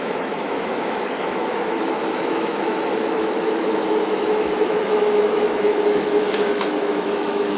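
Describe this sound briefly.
Seibu 6000 series electric train running through a subway tunnel, heard from inside the car as a steady rumble and hiss.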